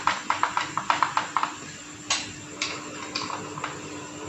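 Rapid, even clicking, about seven clicks a second, that stops a little under two seconds in, followed by three single clicks, over a faint steady hum.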